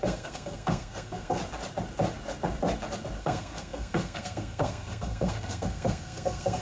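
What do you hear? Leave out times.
Sneakered feet landing on an exercise mat over carpet while skipping in place with high knees.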